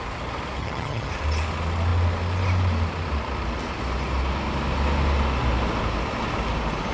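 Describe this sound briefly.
Diesel buses in town traffic, engines running at the stop.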